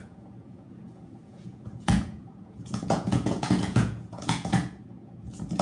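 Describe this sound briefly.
Blue Speed Stacks plastic sport-stacking cups being stacked up and down fast on a stacking mat.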